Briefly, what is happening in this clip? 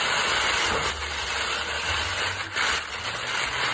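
Thin clear plastic bag crinkling and rustling as it is handled and pulled off a backpack.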